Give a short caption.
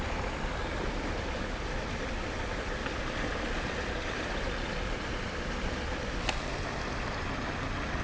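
Steady rushing outdoor noise.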